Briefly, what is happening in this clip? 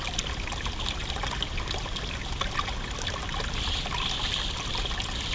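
Shallow rocky creek trickling steadily over stones, with a continuous bubbling hiss.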